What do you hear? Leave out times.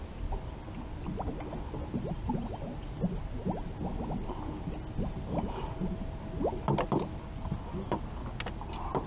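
Knocks and clatter of handling on a boat, with a light rustle between them.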